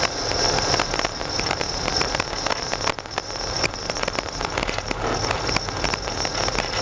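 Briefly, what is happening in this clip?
Tyre and road noise heard from inside a car driving on a snow-covered road: a steady, crackly hiss with a faint high-pitched tone over it.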